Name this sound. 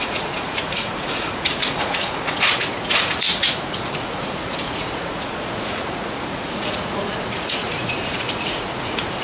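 climbing gear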